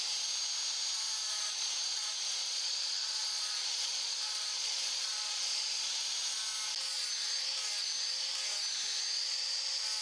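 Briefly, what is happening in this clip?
Hand-held angle grinder with a sanding disc sanding a wooden axe handle, with a steady high whine.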